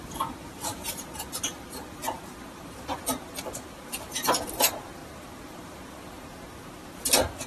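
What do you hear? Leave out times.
Indian ringneck parakeet climbing on a wire cage: faint, scattered small clicks and taps of beak and claws on the bars.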